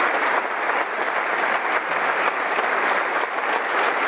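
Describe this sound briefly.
Sustained applause from a large audience.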